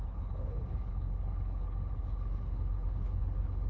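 Semi truck's diesel engine running steadily at low road speed, with road noise, heard from inside the cab as a continuous low drone.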